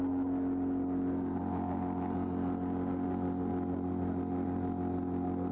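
Outboard motor on a traditional wooden cot running steadily at a constant pitch while the boat is under way.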